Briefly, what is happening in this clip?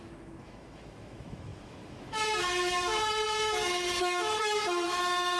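A convoy of lorries passing with diesel engines running while their drivers sound air horns: long held horn chords for the first part, broken by passing engine and tyre noise.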